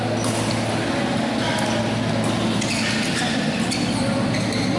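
Badminton rackets striking the shuttlecock in a doubles rally: a string of sharp clicks, one or two a second, over a steady low hum.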